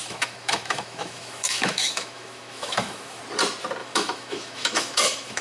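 Irregular sharp clicks and knocks as a Ski-Doo snowmobile's plastic side panel is opened and handled.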